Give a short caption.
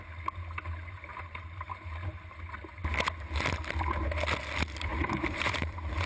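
Wind buffeting a bow-mounted camera on a small sailboat under way, with water rushing past the hull.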